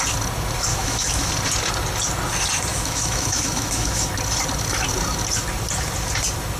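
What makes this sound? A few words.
background hum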